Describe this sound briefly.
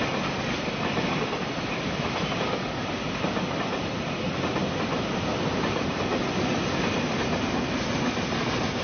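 Container freight train rolling past at speed.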